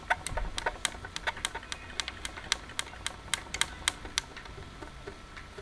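Light, quick clicks on a hard work surface, about three a second, as a piece of clay is rolled out by hand; they thin out near the end.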